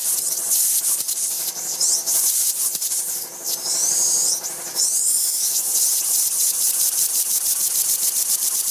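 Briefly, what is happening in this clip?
Homemade model steam engine run on 70 psi compressed air: loud hiss of air escaping from the blow gun and valve, with a fast chuffing beat as the piston cycles, and a whistle that bends up and down in pitch a few times.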